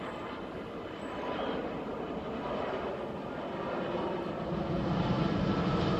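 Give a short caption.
Jet airliner's engines growing steadily louder as the aircraft approaches.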